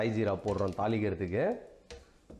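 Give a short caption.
Speech: a man talking in short phrases.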